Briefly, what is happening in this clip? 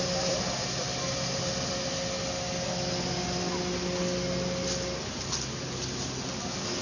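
Fire truck's engine running to power a Magirus turntable ladder, a steady hum whose pitch steps up and down as the ladder is worked, with a hiss underneath.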